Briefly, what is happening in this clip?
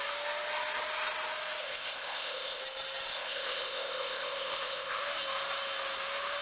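Handheld angle grinder cutting grooves into red clay bricks: a steady, loud gritty cutting noise over a motor whine that wavers up and down in pitch as the disc bites into the brick.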